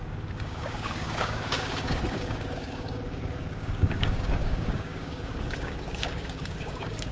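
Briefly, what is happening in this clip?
Shallow channel of running water flowing over stone, with hands and feet splashing in it as they are washed.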